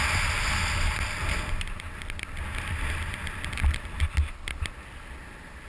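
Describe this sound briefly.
Snow hissing and swishing under a snowboard riding through powder, louder in a few stretches as the rider turns, with wind on the microphone and scattered clicks and knocks.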